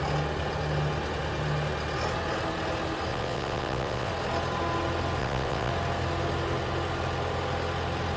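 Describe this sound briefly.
Self-loading concrete mixer's diesel engine running steadily, its note shifting now and then as the mixing drum assembly swings round.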